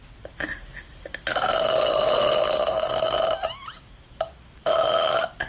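A woman's muffled, held high-pitched vocal sound, made with her hands over her mouth. A long one starts about one and a half seconds in and a shorter one comes near the end.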